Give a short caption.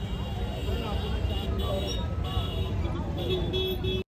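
Busy night street traffic.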